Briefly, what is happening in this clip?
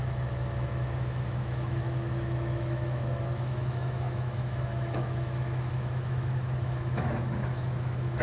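Steady drone of diesel engines from a Komatsu PC160LC excavator and idling dump trucks working together.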